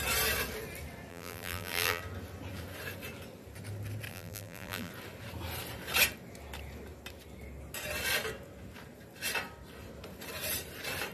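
A metal spatula scraping and rasping against a hot metal comal as a folded, crisp tlayuda is pushed and turned, in short separate strokes every second or two. The tlayuda is kept moving so it won't burn on the very hot comal.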